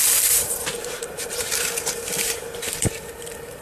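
Dry grass rustling and crackling as hands bunch it into tinder, loudest in the first half second, then lighter rustles and small clicks from stick tinder being handled. One sharp knock about three seconds in.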